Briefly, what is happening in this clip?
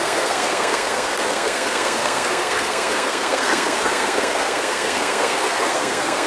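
Steady rush of a small creek's flowing water, with a few faint taps.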